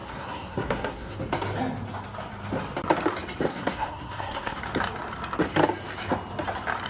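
Steel balls clinking and rattling irregularly as they run through the OK unloading chute of a steel-ball inspection machine into a plastic bin, over the machine's steady low hum.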